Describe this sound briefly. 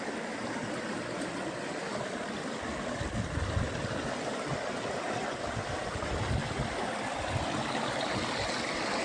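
Shallow stream rushing over stones and rock, a steady noisy rush of water.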